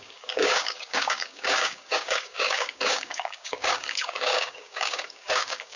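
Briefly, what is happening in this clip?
Biting and chewing strawberry tanghulu: the hard, glassy sugar shell cracks and crunches between the teeth in many quick, irregular crackles, with chewing of the strawberry underneath.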